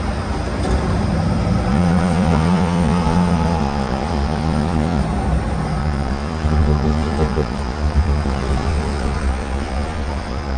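Road traffic passing over the crossing: a semi-truck's engine and tyres with passing cars, a steady low rumble with an engine note that swells about one and a half seconds in.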